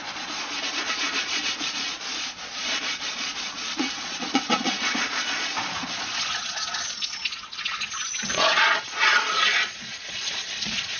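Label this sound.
scrubbing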